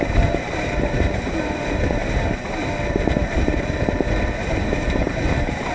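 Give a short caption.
Polaris SL 900 personal watercraft's two-stroke engine running at steady high revs under way, with wind noise on the microphone.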